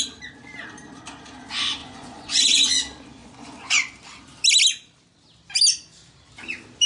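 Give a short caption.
Parrots squawking.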